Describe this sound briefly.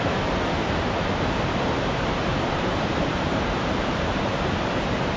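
Waterfall rushing steadily.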